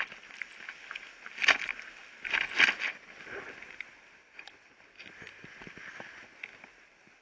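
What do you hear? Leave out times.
A snowboarder's board and body scraping and sliding over packed snow during an uncontrolled fall, with sharp scrapes and knocks.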